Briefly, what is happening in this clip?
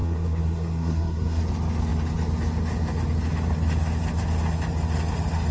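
Vintage farm tractor and combine engines running steadily, with machinery working under them.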